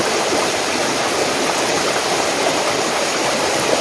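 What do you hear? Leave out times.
Steady, continuous rush of running water, like a stream.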